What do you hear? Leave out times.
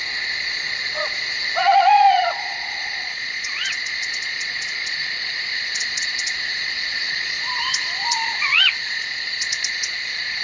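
Night ambience: a steady, high insect chorus with clusters of fine ticks. Over it come a few short owl calls that rise and fall in pitch.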